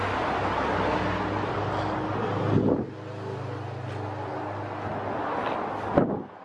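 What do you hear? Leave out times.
A road vehicle running steadily, its engine hum under broad road noise.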